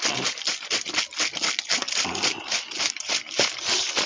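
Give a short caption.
Plastic bottle of water and MRE lemonade powder being shaken hard.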